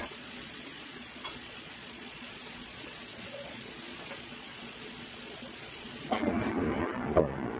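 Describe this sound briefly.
Steel pots, pans and utensils clanking and clattering over a steady hiss and a low steady hum.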